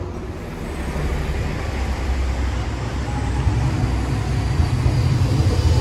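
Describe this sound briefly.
Hiroshima Electric Railway Green Mover LEX low-floor tram passing close by.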